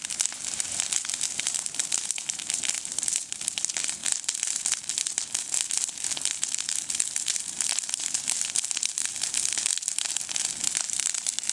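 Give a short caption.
Bonfire of freshly pruned olive branches crackling steadily, a dense rapid crackle of burning leaves and twigs.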